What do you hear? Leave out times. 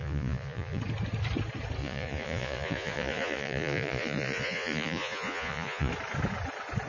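Diesel farm tractor engine running steadily as the tractor, pulling a trailer, drives past close by.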